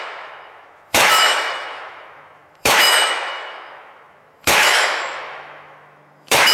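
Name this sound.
metal clang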